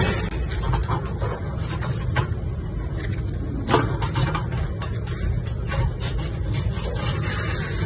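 Light clicks and scrapes of a metal door lock mechanism being handled as its cylinder is turned, loudest about three and a half seconds in, over a steady low hum.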